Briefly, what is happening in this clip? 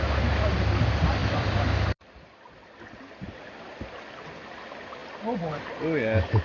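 Creek water rushing over rocky riffles, loud and steady.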